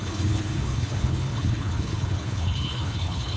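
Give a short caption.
Cartridge pen tattoo machine running with a steady low hum as the needle works ink into the skin.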